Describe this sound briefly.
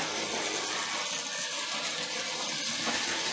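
Hornby OO gauge model train running on its track: a steady electric-motor whirr with the wheels clicking over the rails.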